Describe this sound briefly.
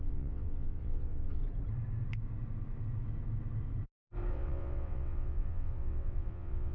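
John Deere tractor's diesel engine running steadily, heard from inside the cab.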